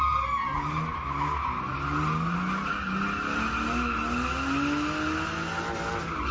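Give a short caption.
Car drifting, heard from inside the cabin.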